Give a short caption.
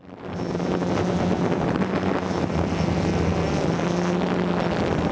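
DJI Phantom quadcopter's propellers and motors buzzing steadily, heard from the drone's own camera, with some wind noise on the microphone.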